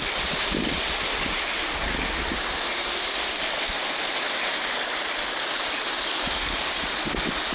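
Steady, even hiss of water outdoors, with a few soft low bumps about a second in and near the end.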